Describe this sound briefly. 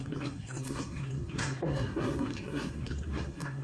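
People eating spicy braised chicken stew at close range: wet chewing and slurping, with chopsticks and a spoon clicking against ceramic bowls many times. A low steady hum runs underneath.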